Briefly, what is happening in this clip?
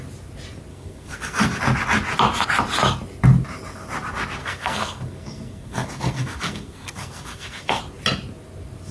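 Chef's knife slicing through grapefruit peel and knocking on a bamboo cutting board.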